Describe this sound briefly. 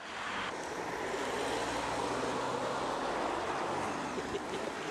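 Race team cars passing on the road.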